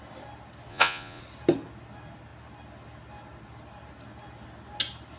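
Three short, sharp crackles from a crisp kerupuk cracker being handled as chili sauce is squeezed onto it: one about half a second in, another just after, and a third near the end, over a steady low hum.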